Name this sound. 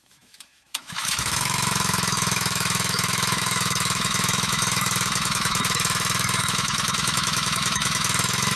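water pump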